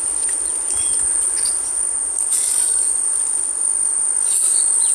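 Insects chirring in the marsh grass: one steady, high-pitched continuous buzz with no break.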